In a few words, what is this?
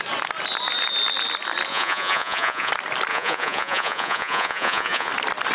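referee whistle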